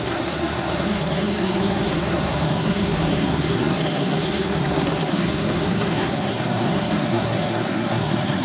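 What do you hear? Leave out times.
Custom IH Cub Cadet 782 crawler tractor engine.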